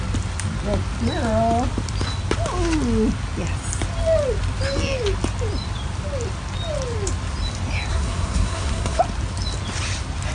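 A person's wordless vocal sounds: a rising-and-falling tone, then a string of short falling calls. There are a few sharp clicks, and a louder one near the end.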